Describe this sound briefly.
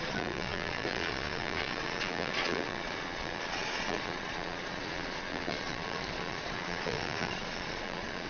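Freight train of tank wagons rolling past close by: a steady rumble of steel wheels on rail.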